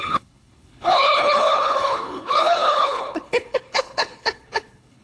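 A person laughing: two longer laughs, then a quick run of short 'ha-ha-ha' bursts.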